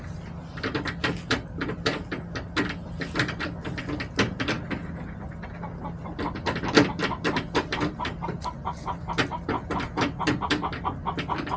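Backyard hens, with soft clucks among a run of quick, sharp taps that grows denser from about six seconds in, at around four or five a second.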